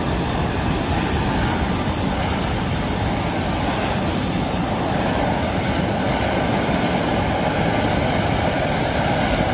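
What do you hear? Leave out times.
Jet aircraft engine running steadily at an airport: an even rushing noise with a thin high whine over it.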